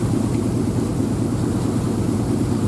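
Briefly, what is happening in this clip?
Passenger ferry's engines and propeller running at steady cruising speed: a loud, unbroken low drone with a fast even throb.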